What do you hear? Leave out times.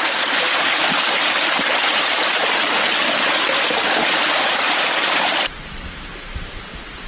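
Small mountain stream rushing and splashing over stones, with a few faint knocks.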